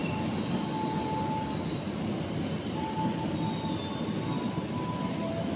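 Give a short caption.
A long passenger train rolls along the station tracks with a steady rumble of wheels on rail. Several brief, high wheel squeals come and go.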